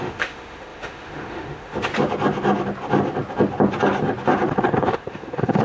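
A steel chisel paring and chipping a wooden coffee-pot handle held on a plywood board. There is a light knock about half a second in, then from about two seconds a quick run of rough scraping cuts.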